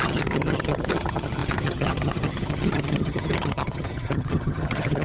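Onboard sound of a Traxxas Stampede RC truck running fast on asphalt: a dense crackling clatter of chassis rattle and road noise over a steady low rumble of wind on the microphone.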